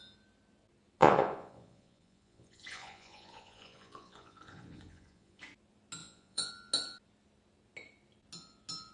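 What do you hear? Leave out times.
Drinking glasses cut from green glass bottles being set down with a heavy knock, filled with poured water, and tapped with a metal rod, giving short clear clinks that ring at a few different pitches as the water level tunes them.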